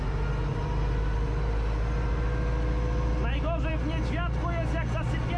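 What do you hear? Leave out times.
Tractor engine running steadily under load, heard from inside the cab as the tractor drives across the field.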